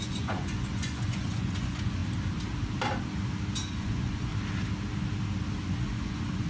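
Hot oil sizzling steadily in a pan for deep-frying pappadoms, over a steady low hum. In the first half, metal spatulas give a few sharp clinks against the pan and the stack.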